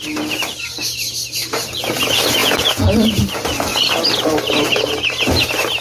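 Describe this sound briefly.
A brood of young broiler chicks peeping constantly in many short, high chirps, with rustling as paper bedding is handled in their cardboard box and a couple of low bumps.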